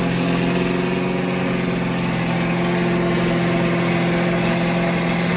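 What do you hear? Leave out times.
Mazzanti Evantra Millecavalli prototype's 7.2-litre twin-turbo V8 running at a steady fast idle.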